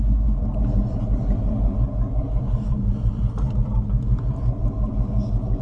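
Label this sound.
truck engine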